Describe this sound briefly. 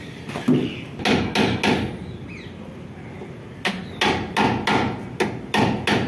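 Steel spanners knocking and clinking against the metal pulleys and bolts of a Swaraj 8100 combine harvester's belt drive, in irregular clusters of sharp metallic knocks, some in quick runs of several strokes.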